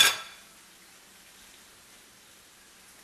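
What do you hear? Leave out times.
Risotto frying in a hot pan with a steady low sizzle while it is stirred.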